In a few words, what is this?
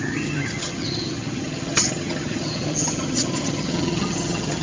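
engine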